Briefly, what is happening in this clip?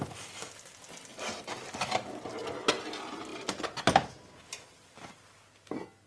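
Spatula stirring risotto rice in a frying pan: quick scraping strokes and taps against the pan.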